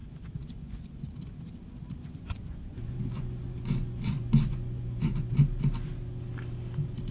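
Computer mouse clicks, many quick irregular clicks, over a low steady hum.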